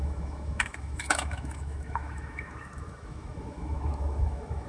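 A hooked tilapia being lifted from the pond, giving a few short wet slaps and clicks about a half to one and a half seconds in, over a low steady rumble.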